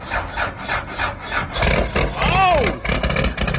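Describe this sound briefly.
Straight-piped 12-valve Cummins 5.9 L inline-six diesel in a school bus, catching and running rough right after a cold start, its open exhaust rattling in rapid uneven pulses.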